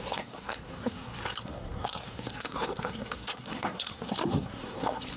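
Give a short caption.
Close-miked eating of sauce-glazed ribs.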